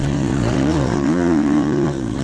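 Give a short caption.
Off-road motocross bike engine heard from on board, revving up and down over and over as the rider accelerates, shifts and rolls off into corners.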